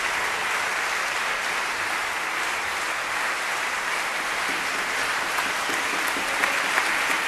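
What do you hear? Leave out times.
Audience applauding steadily, a dense even clapping.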